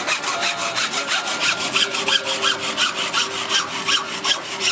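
Hand hacksaw cutting through a beef bone: quick, even back-and-forth strokes, roughly two to three a second.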